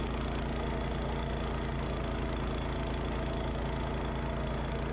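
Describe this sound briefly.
Honda HS828 tracked snowblower's single-cylinder engine running under load as the auger and impeller chew through deep snow and throw it out the chute.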